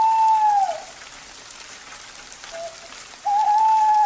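Owl hooting over steady light rain: two long, clear hoots, the second longer, each dropping in pitch at its end, with a short faint hoot between them.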